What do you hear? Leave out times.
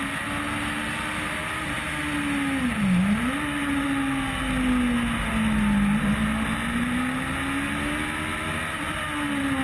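Track car's engine heard from the car itself while lapping a circuit, its pitch rising and falling several times as it accelerates and lifts through corners.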